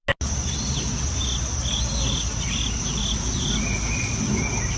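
Insects chirping: a steady high trill with shorter chirps repeating over it. A brief dropout and a sharp click come just after the start.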